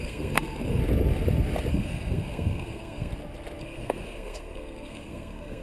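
Wind buffeting the microphone during a paraglider landing, a heavy low rumble that eases off as the pilot comes to a stop, with a few sharp clicks at about a half, one and a half and three and a half seconds in.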